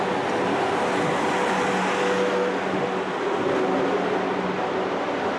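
South West Trains Class 444 Desiro electric multiple unit pulling out past the platform: loud, continuous running noise of wheels on rail with a steady electric hum from its traction equipment.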